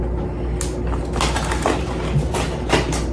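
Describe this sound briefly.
Foil snack-style pouch being handled and pressed shut.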